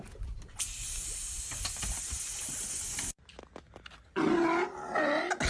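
Water hissing from a garden hose spray nozzle for a couple of seconds, cutting off suddenly. Then a sea lion calls loudly a few times.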